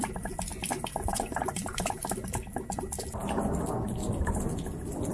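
Vinegar-and-water solution gushing out of an RV water heater tank's drain hole, with the relief valve open, and splashing onto concrete. It is a rapid spatter at first, and about three seconds in it changes to a steadier pouring splash.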